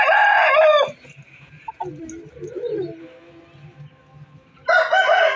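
Roosters crowing: two loud calls of about a second each, one at the start and one near the end, with a fainter, lower call in between.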